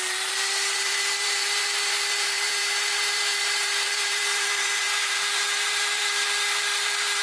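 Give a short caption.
Electric motor of a REC-CN58 Robo Crimp battery-powered hydraulic crimping tool.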